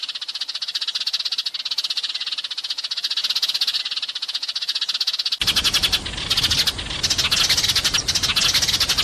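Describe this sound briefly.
A flock of Eurasian tree sparrows chirping and chattering: flock calls.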